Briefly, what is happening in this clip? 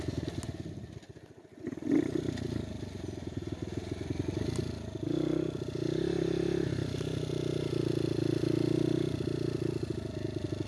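Viper 150cc dirt bike's single-cylinder engine running under way, its note rising and falling with the throttle and gear changes.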